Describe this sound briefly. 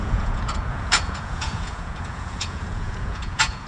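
Steady outdoor background rumble with several sharp clicks on top.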